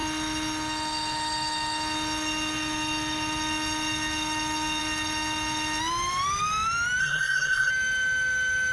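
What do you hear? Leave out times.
LDpower 2305 2600kv brushless motor spinning an HQ 5040 tri-blade propeller on a thrust stand.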